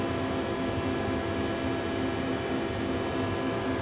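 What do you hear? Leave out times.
Steady machine hum made of several steady tones, unchanging throughout.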